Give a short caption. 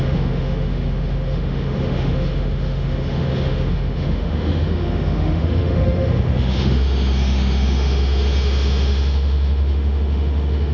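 Class 172/0 diesel multiple unit pulling away from a station, heard from inside the carriage: a steady low drone from its underfloor diesel engine under load, with running noise from the train.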